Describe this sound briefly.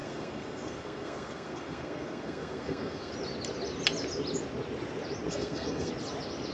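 Birds chirping now and then over a steady background hiss of outdoor noise.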